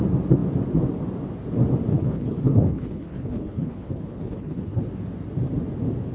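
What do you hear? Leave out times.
Thunder rumbling.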